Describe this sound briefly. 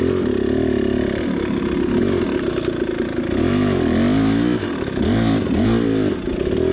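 KTM 300 two-stroke dirt bike engine revving up and down in short, repeated throttle bursts as the bike is ridden over technical trail.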